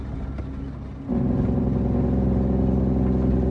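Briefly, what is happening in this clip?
Heavy diesel truck engine running steadily, with two louder spells.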